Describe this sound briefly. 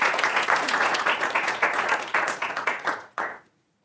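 Audience applauding.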